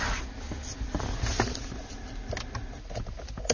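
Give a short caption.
Scattered light taps and clicks of a fingertip on a car head unit's touchscreen, over a faint low hum.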